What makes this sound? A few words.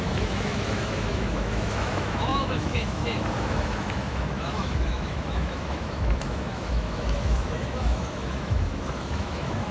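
traffic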